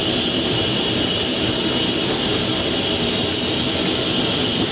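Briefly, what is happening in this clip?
Slacker pipe hissing as it sprays water over the coal in the tender of a GWR Hall class steam locomotive, over the running clatter and steam noise of the moving engine's footplate.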